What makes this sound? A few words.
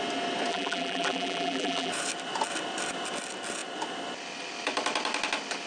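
air tool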